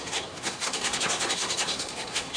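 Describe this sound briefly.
Flat brush scrubbing acrylic paint onto paper in quick, repeated back-and-forth strokes.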